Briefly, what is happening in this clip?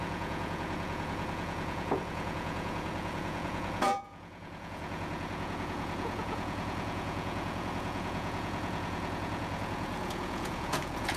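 Tractor engine running steadily, powering a hydraulic log splitter, with a few sharp knocks and cracks as the splitter works.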